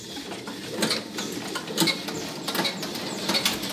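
1978 Eicher Good Earth tractor's air-cooled diesel engine running. It gets louder over the first second, then runs on with an uneven knocking beat.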